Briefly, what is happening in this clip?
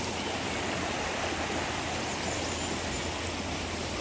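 Steady rush of running water from a stream.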